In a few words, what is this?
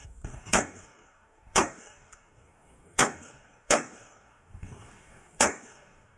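rifle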